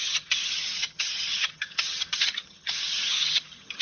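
Aerosol can of Dupli-Color vinyl and fabric spray paint hissing faintly in a series of short bursts, about two a second, as paint is lightly fogged on.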